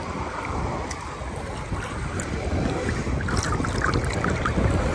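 Small sea waves lapping and splashing around a person wading waist-deep, with wind rumbling on the phone's microphone. A few small splashes come near the end.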